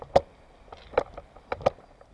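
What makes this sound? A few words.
footsteps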